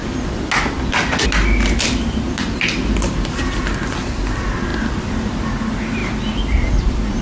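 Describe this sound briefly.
Thin sheets of tempered chocolate snapped by hand into shards.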